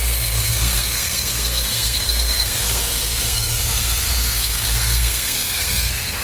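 Plasma cutting torch arc running: a loud, steady hiss with a low rumble under it, easing off near the end.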